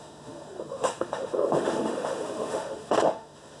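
Plastic bubble wrap being handled and pulled off, a rustling crinkle with a sharp click about a second in and a louder snap about three seconds in.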